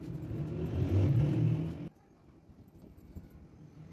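A low rumbling hum that swells for about a second and a half, then cuts off abruptly about two seconds in.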